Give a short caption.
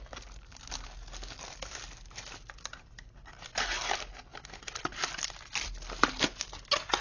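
Foil trading-card pack wrappers and card packaging crinkling and tearing in irregular bursts of rustling, with a few soft knocks as boxes and packs are handled.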